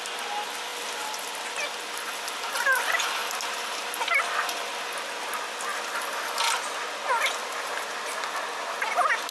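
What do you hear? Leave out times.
An egg sizzling in a small skillet over the hissing burner of a Coleman 425 liquid-fuel camp stove. A spatula taps and scrapes the pan a few times as the egg is flipped over easy.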